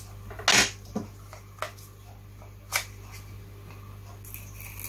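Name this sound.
card handling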